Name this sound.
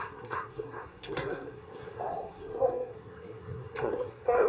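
dog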